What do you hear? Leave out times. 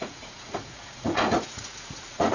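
A metal fork clinks and scrapes against a flat frying pan at irregular moments as banana cutlets are turned over, while they shallow-fry in a little oil with a faint steady sizzle underneath.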